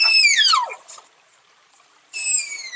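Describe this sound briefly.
Tapir calling with high-pitched, bird-like whistling squeals, each one sliding down in pitch. The calls come singly or in clusters of two or three.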